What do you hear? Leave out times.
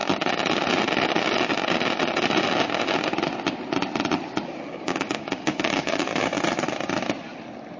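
Fireworks display: rapid cracks and pops from bursting shells.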